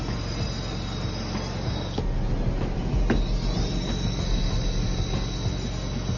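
Judson truck-mounted carpet extractor pulling suction through a Vantool wand worked over carpet: a steady rushing hiss over a low machine hum. The high hiss drops away about two and a half seconds in and returns after a click about a second later.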